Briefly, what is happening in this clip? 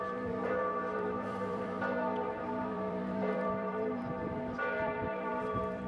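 Church bells of Florence's Duomo ringing the noon peal, heard close by from high on the cathedral. Several bells sound together.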